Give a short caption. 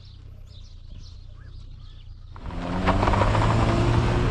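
Small birds chirping over a low rumble.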